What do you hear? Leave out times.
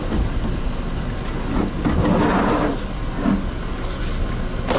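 Purchases being moved around in a pickup truck bed: rustling and handling noises with several sharp knocks.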